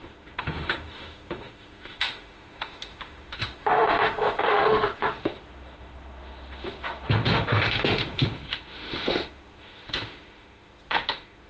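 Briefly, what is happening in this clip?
Irregular clicks, knocks and scrapes of an airsoft light machine gun's plastic and metal receiver parts being handled and fitted together by hand.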